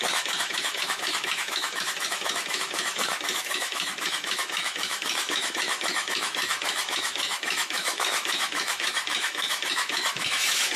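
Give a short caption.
Miniature alcohol-fired live-steam beam engine: steam hisses as the boiler valve is opened.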